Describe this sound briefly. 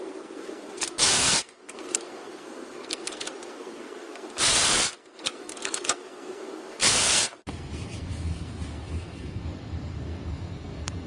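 Brother KH710 knitting machine carriage pushed back and forth across the needle bed, knitting rows.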